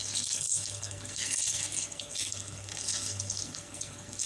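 A lemon half squeezed by hand over raw chicken pieces in a bowl, the juice dripping and squishing onto the meat in a few faint, short spurts about a second apart.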